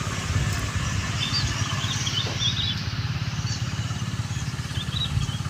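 A small engine running with a low, steady rumble. Small birds chirp in a quick run about two seconds in and once more near the end.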